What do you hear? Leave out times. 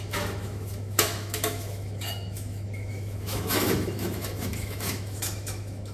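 Metal clinks, knocks and scrapes as a new main heat exchanger is slid into a Chaffoteaux Britony combi boiler and worked into place against its pipes and sheet-metal casing.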